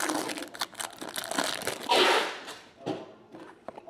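Plastic trading card pack wrapper being torn open and crinkled by hand, a dense crackle with a louder rip about two seconds in.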